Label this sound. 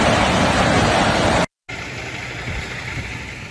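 tornado wind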